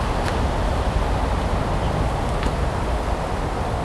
楓香林, Jinsha Township - Forest and Wind
Forest and Wind, Chicken sounds
Zoom H2n MS+XY